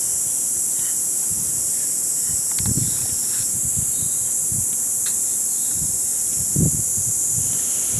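Insects buzzing in a steady, high-pitched drone, with a few soft low thumps about three, seven and eight seconds in.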